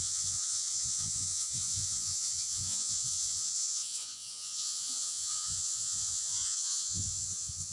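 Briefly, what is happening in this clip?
Masala-coated whole fish sizzling in oil on a flat griddle.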